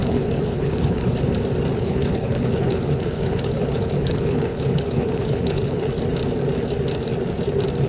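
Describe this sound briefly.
Steady wind and road noise on the microphone of a road bicycle's mounted camera, riding uphill at about 20 km/h.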